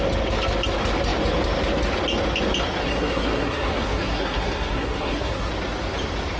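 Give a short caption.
A three-axle dump truck's diesel engine passing by.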